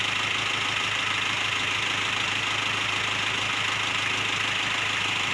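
A 1996 Isuzu Panther's 2.3-litre diesel engine idling steadily with an even, regular rhythm and no rough running. The seller takes this as a sign that the engine is still tight and needs no overhaul. The sound cuts off just before the end.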